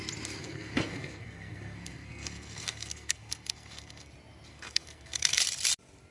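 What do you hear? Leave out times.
Dry sticks and dried leaf sheaths being snapped and handled by hand while laying a small fire.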